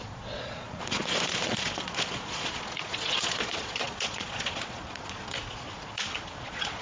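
Dry leaf litter and twigs crackling and snapping underfoot and in the brush as a person moves through woodland undergrowth and handles a sapling: irregular crackles and clicks starting about a second in, with one sharp snap near the end.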